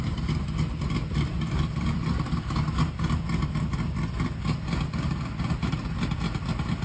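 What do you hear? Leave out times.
Dirt-track race car V8 running loud and steady through open headers.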